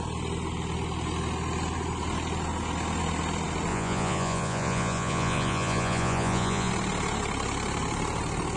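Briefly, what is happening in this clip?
Sonalika 50 RX Sikander tractor's diesel engine running steadily under load as it pulls a rotavator through wet paddy mud.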